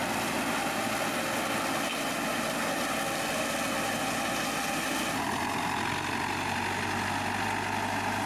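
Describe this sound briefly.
Zetor 7711 tractor's four-cylinder diesel engine running steadily under load, driving a rear-mounted grass mower.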